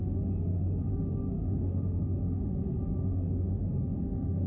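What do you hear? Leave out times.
Steady in-flight cabin noise of a CRJ200 regional jet: a loud, even low rumble of airflow and its rear-mounted GE CF34 turbofans, with a thin steady whine above it.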